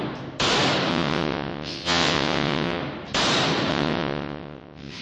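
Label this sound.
handgun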